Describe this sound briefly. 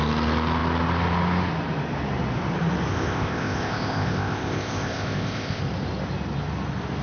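Road traffic on a city street: engines running and tyres rolling.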